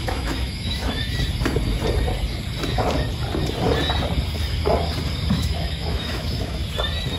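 Asian elephants eating from a plastic tub: soft, irregular knocks and rustles as their trunks pick food out of it. Insects chirp steadily behind.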